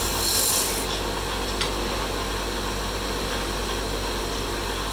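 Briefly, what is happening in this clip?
Woodturning lathe at work.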